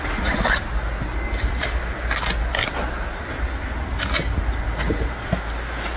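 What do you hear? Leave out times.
Scattered light clicks and knocks.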